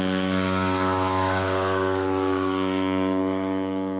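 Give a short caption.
Aircraft engine and propeller noise around a takeoff.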